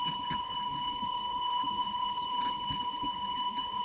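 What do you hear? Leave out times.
Steady, unbroken test tone from an audio oscillator, the signal fed into a CB transmitter to set its FM deviation, with a few faint clicks from the bench.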